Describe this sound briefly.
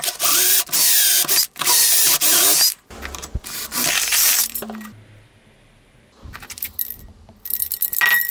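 Cordless drill grinding into the metal top of an empty gas cartridge.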